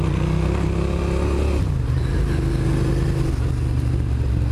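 Sport motorcycle's engine running under way, heard from the rider's seat. Its pitch climbs a little, drops about one and a half seconds in, then holds steady.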